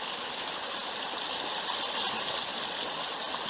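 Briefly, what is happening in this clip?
Stream water rushing and splashing white over a rock ledge in a small rapid, a steady loud hiss.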